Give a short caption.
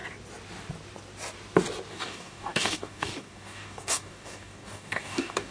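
Kai Ken puppy rolling and wriggling on its back on a rug and wooden floor: irregular rustles and scrapes of fur and paws against the floor with small knocks.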